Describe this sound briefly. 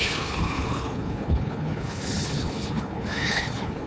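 A boy breathing hard and hissing through an open mouth against the burn of very spicy noodles.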